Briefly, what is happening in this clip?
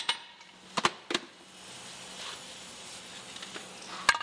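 Irregular metal clanks and knocks of hand tools against a Toyota Camry's steel lower control arm and its mounts as the arm is worked free.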